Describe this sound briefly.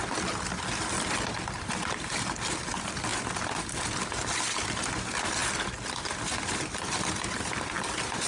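Plastic strapping band strips crinkling and clicking as they are woven over and under one another and pushed into the weave, in irregular sharp clicks.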